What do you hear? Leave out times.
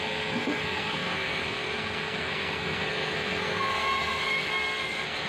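Sawmill band saw running under its electric motor with a steady hum while timber is fed through it, the blade cutting wood with a continuous rasp.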